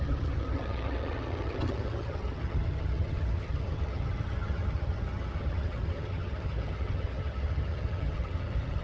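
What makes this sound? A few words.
tractor engine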